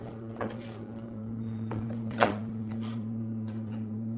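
A few sharp clicks and crackles of a clear plastic box being handled by a monkey, the loudest about two and a half seconds in, over a steady low hum.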